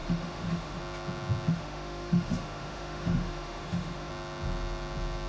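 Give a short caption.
Steady electrical mains hum with many overtones, from the recording or sound system, with scattered soft low knocks and a few faint clicks over it.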